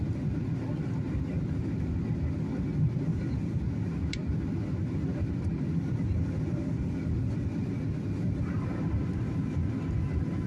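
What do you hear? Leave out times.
Jet airliner cabin noise: a steady, loud low rumble of the engines and the airflow over the fuselage. Three brief higher sounds falling in pitch cut through it.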